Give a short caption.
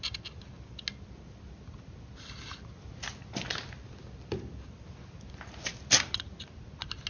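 Vanes being pushed by hand into the rotor slots of a 200-4R transmission front pump, and the rotor being turned to seat them.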